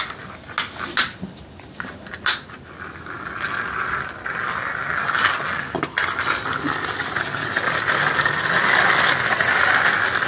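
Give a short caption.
Small plastic toy rickshaw with a doll rider, pushed by hand across a hard floor.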